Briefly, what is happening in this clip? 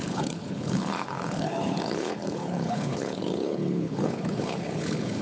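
Many motorcycle engines running together at idle, a steady low mass of sound, with a crowd's voices talking and calling out over it.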